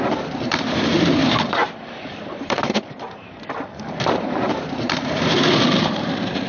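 Skateboard wheels rolling on smooth concrete, broken by several sharp clacks of the board's tail popping and the board landing, the loudest about two and a half seconds in. The rolling drops quieter for a couple of seconds mid-trick, then picks up again.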